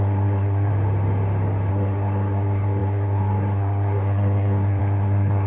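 A steady low hum over a faint hiss, unchanging throughout, with no other sound standing out.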